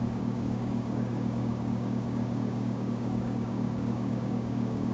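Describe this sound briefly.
A steady low hum that stays the same throughout, with no clear animal calls over it.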